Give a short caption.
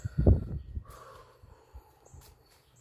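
A woman catching her breath with slow, deep breaths.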